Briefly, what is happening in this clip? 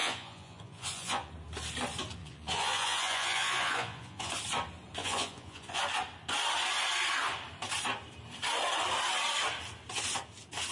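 Metal putty knife spreading white putty over a rough cement-plastered wall.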